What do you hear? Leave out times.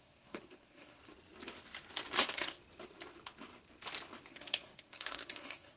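Plastic snack packet crinkling in irregular bursts as it is handled.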